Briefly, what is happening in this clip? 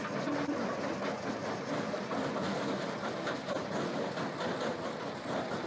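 CDI C60 mobile crusher running steadily.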